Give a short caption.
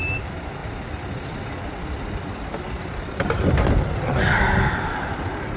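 Vehicle engine idling with a steady low rumble, broken by scattered knocks and clicks of handling.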